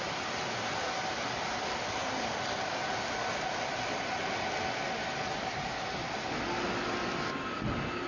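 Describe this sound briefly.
Three-rail O-gauge model trains running on a layout, wheels rumbling and clicking along the track.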